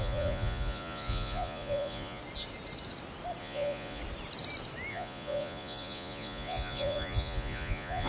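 Forest ambience with several birds chirping and calling high-pitched, over a low two-note call that repeats about every second and a half. Near the end a steady high whistle and a few sharp clicks come in.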